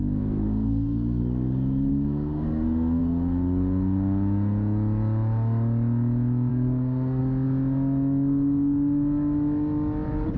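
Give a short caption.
Remapped Stage 3 VW Up TSI's turbocharged 1.0-litre three-cylinder engine pulling hard under full throttle, heard from inside the cabin, its pitch climbing steadily through the gear.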